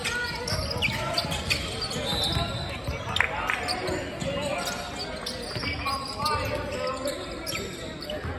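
A basketball bouncing on a hardwood court during play, short knocks scattered through, under a steady background of indistinct voices from players and spectators, echoing in a large gym.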